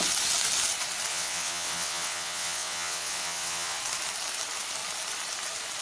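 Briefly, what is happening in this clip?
Hot oil sizzling in a nonstick pan as cumin seeds, green chillies and chopped onions fry, with a wooden spatula stirring and scraping now and then.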